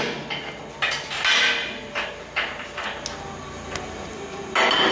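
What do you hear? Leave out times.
Sharp, ringing metal-on-metal strikes on the steel jig and its bolts as a locomotive boiler flue is bolted in for swaging.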